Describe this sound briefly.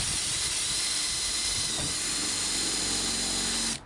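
Cordless drill boring a pilot hole through a sailboat's fiberglass deck.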